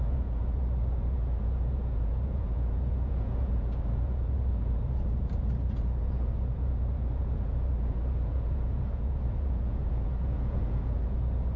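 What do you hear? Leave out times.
MAN truck's diesel engine and tyre noise on the road, a steady low drone that holds the same level and pitch throughout.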